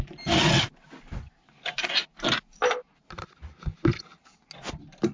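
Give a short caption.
Clicks, knocks and scrapes of pliers and plastic parts being worked inside a Grohe Rapido Smartbox shower-valve rough-in box.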